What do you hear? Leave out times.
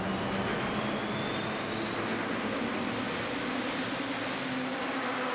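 Turbocharged diesel engine of an International Harvester Pro Stock pulling tractor at full throttle, dragging the weight-transfer sled.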